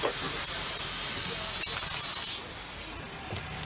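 Steam hissing loudly on a narrow-gauge steam locomotive's footplate, with a light knock just after the start; the hiss drops away sharply about two and a half seconds in.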